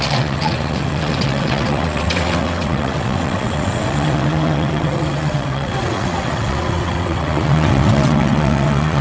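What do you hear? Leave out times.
Hitachi Zaxis 350LCN excavator's six-cylinder diesel running under hydraulic load as it digs and swings.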